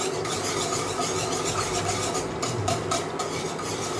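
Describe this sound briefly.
Wire whisk stirring milk in a stainless steel saucepan: a fast, steady scraping and clicking of the wires against the pan, mixing in vanilla sugar as the milk heats.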